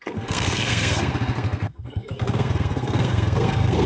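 Motorcycle engine starting and running with a fast, even beat. It catches a quarter second in, dips briefly about two seconds in, then picks up again and runs on.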